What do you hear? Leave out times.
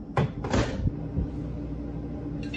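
Kitchen handling sounds: refrigerator and cupboard doors opening and shutting and glass jars set down on a counter, heard as a series of separate knocks and clicks.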